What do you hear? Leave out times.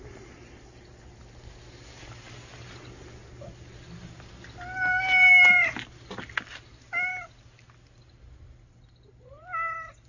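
A cat meowing again and again.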